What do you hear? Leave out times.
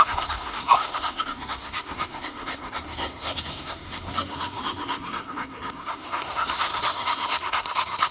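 A beagle panting as it noses and digs in tall grass, with the grass blades rustling.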